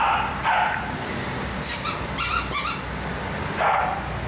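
A dog barking a few short times: twice about half a second and half a second in, and once more near the end, over a steady low hum.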